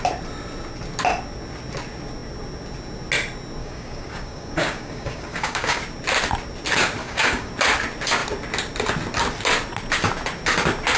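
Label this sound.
balloon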